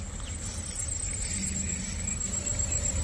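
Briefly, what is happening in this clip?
A steady high-pitched insect trill, over a low rumble of wind on the microphone.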